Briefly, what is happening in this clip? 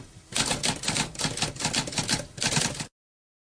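Typewriter typing.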